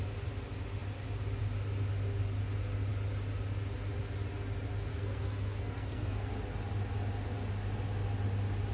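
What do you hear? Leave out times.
Steady low mechanical hum.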